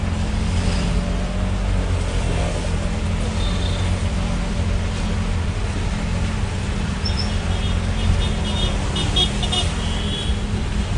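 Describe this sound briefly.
Road traffic on a rain-soaked, waterlogged street: vehicle engines and tyres on wet road under a steady low rumble.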